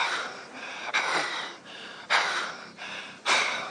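A man breathing hard in gasps, four breaths about a second apart, each starting sharply and fading.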